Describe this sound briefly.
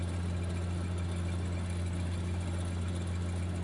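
Steady low drone of engine and road noise inside a vehicle's cabin at highway cruising speed.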